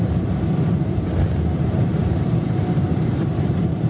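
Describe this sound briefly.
Jet airliner on its take-off roll, heard from inside the cabin over the wing. The engines at take-off power give a steady, loud, deep rumble with a faint steady whine above it.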